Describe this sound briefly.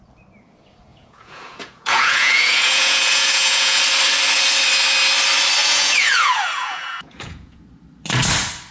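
Sliding compound miter saw cutting a pine board.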